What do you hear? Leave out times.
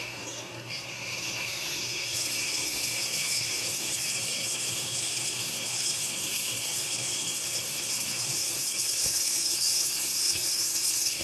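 CNC wire EDM (electrical discharge wire-cutting) machine cutting metal, with spark erosion at the wire and coolant spraying over the workpiece.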